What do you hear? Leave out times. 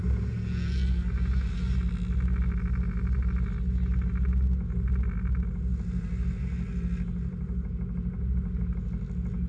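A UTV engine running at a steady pitch, heard from inside the vehicle.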